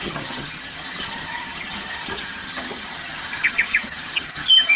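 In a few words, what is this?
birds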